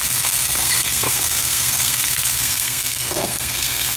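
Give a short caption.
Sliced tindora (ivy gourd) pieces sizzling steadily in hot oil in a frying pan, with a few light clicks.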